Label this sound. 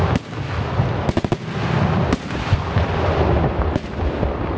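fireworks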